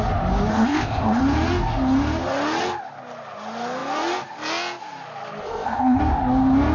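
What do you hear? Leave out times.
Drift car engine revving hard, the revs sweeping up and falling back again and again, with tyres skidding and squealing.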